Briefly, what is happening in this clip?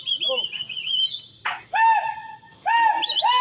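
Continuous high, rapid chirping and twittering of birds.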